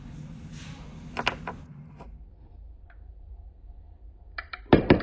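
Light clicks of small plastic drone parts being handled, then near the end a sudden burst of laughter, loud and pulsing.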